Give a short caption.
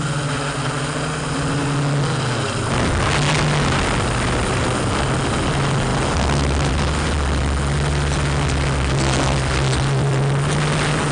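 Yuneec Q500 quadcopter's electric motors and propellers in flight, heard close up as a loud, steady hum with wind rushing over the microphone.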